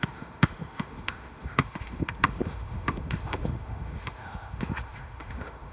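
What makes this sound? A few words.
basketball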